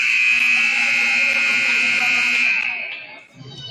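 Scoreboard buzzer sounding one loud, steady blast of about three seconds as the game clock runs out, signalling the end of the period.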